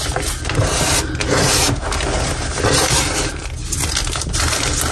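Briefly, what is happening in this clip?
Blocks of dyed gym chalk crushed and crumbled in bare hands over loose chalk powder: dry, crunchy crumbling with irregular sharp cracks as chunks break apart.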